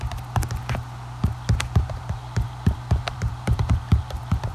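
Fingertips tapping on an iPad's glass screen while typing on the on-screen keyboard: irregular light taps, a few a second, over a faint steady low hum.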